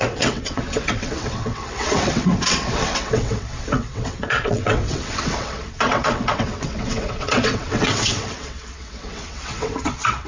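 Hand tools and metal parts being handled on a Carlin oil burner as it is opened up to reach the nozzle and electrodes: irregular clicks, scrapes and knocks of screwdriver on metal housing.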